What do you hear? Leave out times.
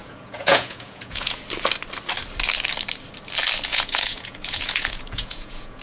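Foil wrapper of a Panini Contenders baseball card pack crinkling and tearing as it is ripped open by hand, in irregular runs of crackly rustling.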